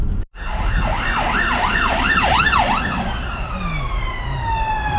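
Emergency vehicle siren sounding over road noise. It first sweeps quickly up and down about twice a second, then changes to a slow falling wail that starts rising again near the end. The sound cuts out completely for a moment about half a second in.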